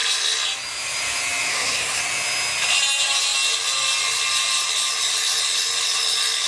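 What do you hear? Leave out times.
Dremel 4000 rotary tool running at medium speed, its porting bit grinding the ports of a Chinese 80cc bicycle-engine cylinder during port matching: a steady whine over a grinding rasp.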